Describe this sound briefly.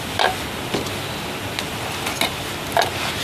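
A scattering of light, irregular clicks and knocks, about nine in all.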